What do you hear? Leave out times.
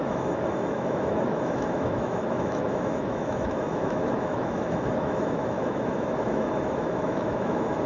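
Steady road and engine noise of a moving car heard from inside the cabin.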